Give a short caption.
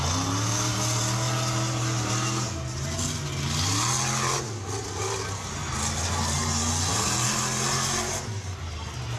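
Monster truck engine revving hard in repeated throttle bursts, its pitch climbing and dropping back about half a dozen times.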